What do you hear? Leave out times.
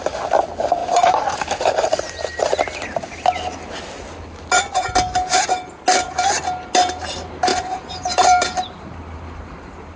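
Metal camp cookware clinking and knocking: an aluminium Sierra cup and small stove being handled, a string of separate sharp clinks, some ringing briefly.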